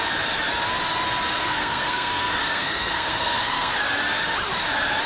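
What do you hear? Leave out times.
A small FPV quadcopter's electric motors and propellers whining steadily.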